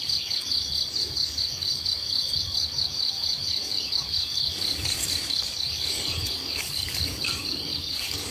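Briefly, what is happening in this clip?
Insects chirring in a steady, fast-pulsing high-pitched drone.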